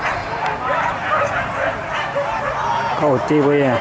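Several hunting dogs yelping and barking in quick, overlapping short cries. A louder, drawn-out cry about three seconds in stands above them.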